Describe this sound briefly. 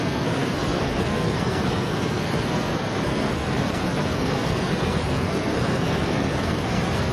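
Water cascading over concrete blocks in a river, a loud steady rush.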